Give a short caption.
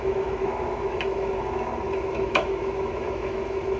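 KitchenAid stand mixer motor running steadily, driving the fruit and vegetable strainer attachment as it presses tomato chunks: a steady hum.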